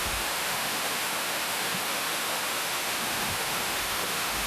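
Waterfall rushing steadily: water falling down a rock face makes an even, unbroken hiss.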